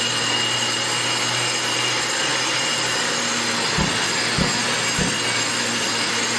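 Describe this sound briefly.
A handheld angle grinder with a dust-shroud vacuum hose grinds steadily across a concrete floor, taking the cured Bondo body filler in a hairline shrinkage crack down flush.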